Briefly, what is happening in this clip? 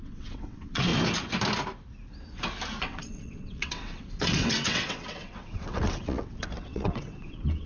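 Steel bed-frame rails and other scrap metal clanking and banging as they are picked up from a curbside pile and thrown into a loaded pickup bed, with a string of separate loud impacts.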